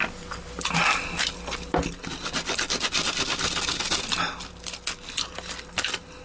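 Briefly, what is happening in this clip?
Chopsticks clicking and scraping against takeout food containers and a small sauce cup.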